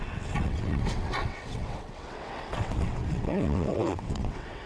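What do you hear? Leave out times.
Snowshoes tramping through deep snow: irregular soft crunching, thudding steps, with a few sharp clicks from the poles.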